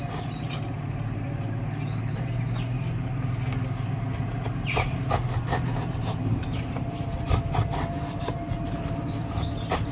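A kukri blade shaving curls from a wooden stick to make a feather stick: a run of short, irregular scraping cuts of steel on wood.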